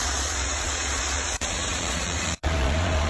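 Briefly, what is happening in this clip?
A string of short cuts of vehicle and machinery noise, the sound changing abruptly several times.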